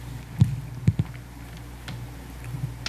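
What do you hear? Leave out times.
Bible pages being turned and the book handled near a desk microphone: faint paper rustles.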